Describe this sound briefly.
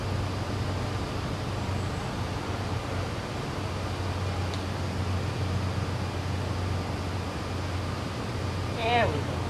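Steady low mechanical hum throughout.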